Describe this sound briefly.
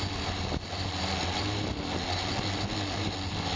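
T580 quadcopter's electric motors and propellers buzzing loudly and steadily, with small shifts in pitch as the throttle changes. Heard from a camera mounted on the airframe right beside a spinning propeller.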